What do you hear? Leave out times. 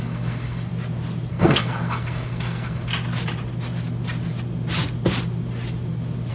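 Clothes being handled on an ironing board: soft fabric rustling with a few light knocks.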